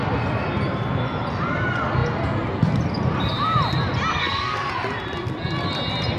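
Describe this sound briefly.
Indoor volleyball play: sharp thuds of volleyballs being served, struck and bounced.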